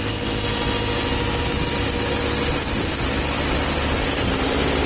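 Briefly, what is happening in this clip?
Kubota B2601 compact tractor's three-cylinder diesel engine running steadily under load, driving a front-mounted PTO snowblower as it clears deep snow.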